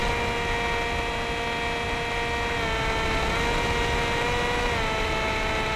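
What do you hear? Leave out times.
Electric motor and pusher propeller of a Sky Shadow flying wing whining steadily in flight, heard from the onboard camera.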